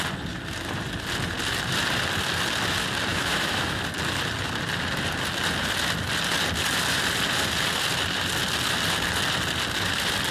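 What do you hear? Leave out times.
Torrential rain beating on a car's roof and windscreen, a loud, steady, dense hiss heard from inside the cabin.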